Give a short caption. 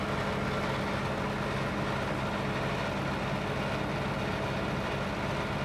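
Scania 93M 210's 9-litre six-cylinder diesel running steadily.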